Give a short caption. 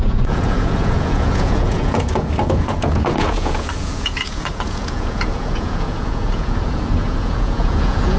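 A car tyre rolling slowly over full aluminium soda cans, crushing them flat in several bursts of crackling and crunching, over the car engine's steady low rumble.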